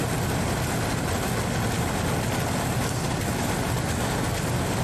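Outdoor air-conditioning condensing unit running: its condenser fan and compressor make a steady, loud, low hum.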